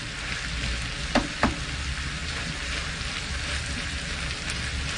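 Lamb mince and vegetables sizzling steadily in a frying pan as they are stirred with a wooden spoon, with two short clicks about one and a half seconds in.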